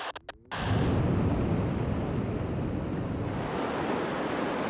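Steady rushing noise of wind and sea water aboard a moving ship. It sets in about a second in, after a couple of brief dropouts.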